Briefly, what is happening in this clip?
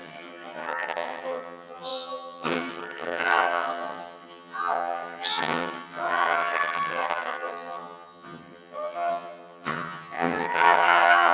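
A volleyball rally in a school gym: the ball is struck again and again with sharp smacks that echo in the hall, while players shout calls throughout.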